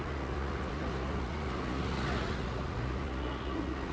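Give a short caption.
Motorcycle engine running steadily while riding slowly, heard from the rider's helmet.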